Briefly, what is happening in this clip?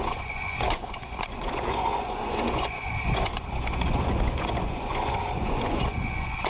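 Propain Tyee mountain bike riding fast down dirt and gravel trails: steady tyre rumble and crunch with frequent knocks and rattles of the bike over bumps, and wind on the microphone.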